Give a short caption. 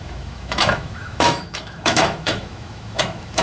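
Wire-mesh live-animal trap's door and lever worked by hand, opening and closing against a push-button cutout switch: a string of sharp metal clicks and rattles.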